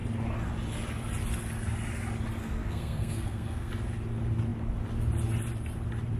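A steady low engine hum that holds one pitch, over a low rumble.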